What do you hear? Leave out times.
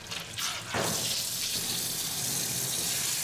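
Water spraying from a grooming tub's hose as a wet cat is rinsed.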